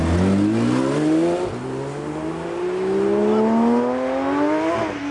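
A car accelerating hard, its engine revving up through the gears: the pitch climbs, drops at an upshift about one and a half seconds in, then climbs longer through the next gear to another upshift near the end.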